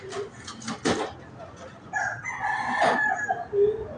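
A rooster crowing faintly once, a drawn-out call in the second half, after a few sharp clicks near the start.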